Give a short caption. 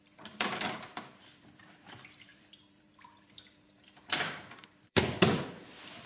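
Lengths of optical crystal glass clinking and splashing in a caustic soda bath as they are immersed for cleaning, in about six separate clattering bursts, over a low steady hum.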